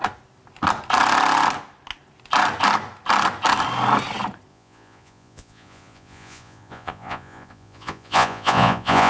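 Cordless power driver running in short bursts, backing out the wood screws that hold the car's front bumper lip: about five quick bursts in the first half, then another near the end.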